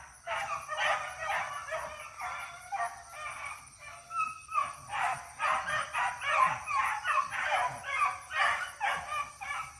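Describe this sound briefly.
A pack of rabbit beagles baying continuously as they run a rabbit's track, many voices overlapping.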